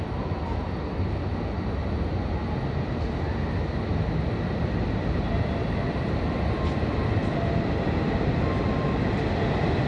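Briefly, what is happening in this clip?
E5 series Shinkansen pulling out of the station and picking up speed. Its running noise grows steadily louder, and a whine rises in pitch as it accelerates.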